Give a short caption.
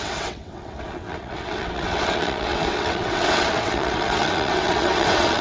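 Large flower pot (anar) fountain firework spraying sparks.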